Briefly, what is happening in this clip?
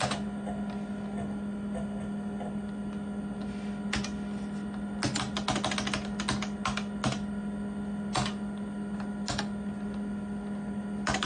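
Keys typed on an IBM PC/AT keyboard: single sharp clicks and a few short quick runs of keystrokes, over a steady low hum.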